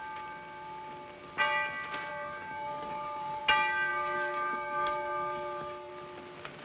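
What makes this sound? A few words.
bell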